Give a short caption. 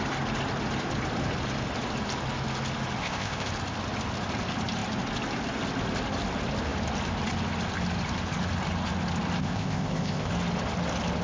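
Freight train running past.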